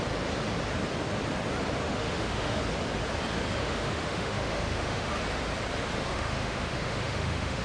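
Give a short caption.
Distant MH-53E Sea Dragon helicopters' rotors and engines.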